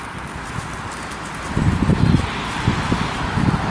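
Grey squirrel gnawing on a piece of hard, dry baranka: a fine, fast run of faint crunching clicks. From about halfway, a few louder low, dull thumps come in short clusters.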